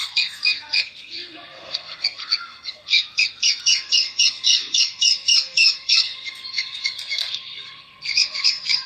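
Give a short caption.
Grey francolin chicks peeping.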